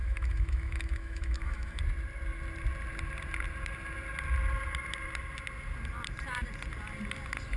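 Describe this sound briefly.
Skis sliding over snow, heard through a GoPro carried on the run: a steady low rumbling hiss broken by frequent small clicks.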